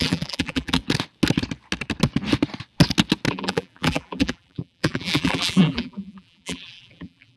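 Typing on a computer keyboard: a fast, uneven run of key clicks for about six seconds that thins to a few last strokes near the end.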